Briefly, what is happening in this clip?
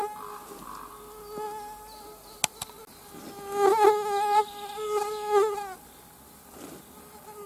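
A mosquito caught in a spider web buzzing its wings in repeated spells as it struggles to get free: a thin, high buzz with several overtones that swells, breaks off and starts again.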